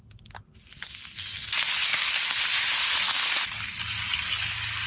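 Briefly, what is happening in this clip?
Bacon sizzling in a skillet over a wood fire. A few clinks as the pan goes on the fire.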